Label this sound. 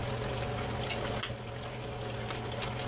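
frying pan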